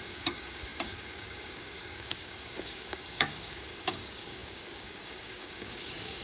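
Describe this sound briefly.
Meat and chopped onions sizzling as they fry in a metal pot, with a metal spoon clinking and scraping against the pot as they are stirred.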